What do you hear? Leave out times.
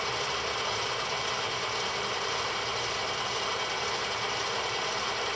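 Bridgeport step-pulley vertical milling machine running steadily, its 1 HP three-phase motor turning the spindle in high range with the quill power feed engaged.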